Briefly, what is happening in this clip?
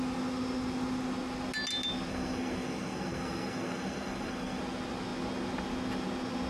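Small metal parts of a 3D system motor mount and its aluminium profile being handled, giving a few light clicks and clinks.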